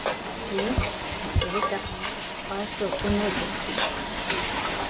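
A metal spatula stirring and scraping food in a wok, with clinks against the pan several times over a steady sizzle of frying.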